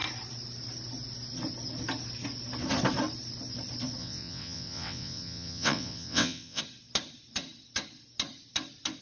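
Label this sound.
hammer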